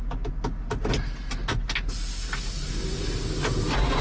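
Inside a Fendt 724 tractor cab: a quick, irregular run of clicks and knocks, then about two seconds in a steady whirring hiss comes on. Near the end the engine's low hum grows louder.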